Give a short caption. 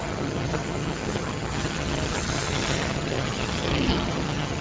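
Wind and road noise while riding a Honda Activa scooter: a steady, heavy rush buffeting the microphone.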